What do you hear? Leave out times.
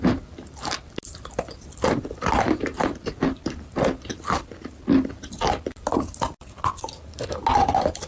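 Close-up crunching, biting and chewing of clay chunks.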